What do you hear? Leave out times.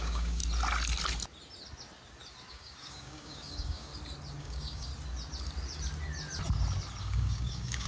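Water splashing and trickling as leafy greens are washed by hand in a metal basin.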